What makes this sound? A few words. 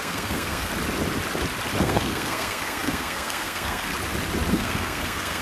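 wind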